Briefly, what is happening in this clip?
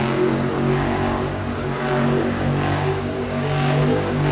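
Monster truck's supercharged V8 running loud, its revs rising and falling as the truck drives and spins in the dirt, echoing around an indoor arena.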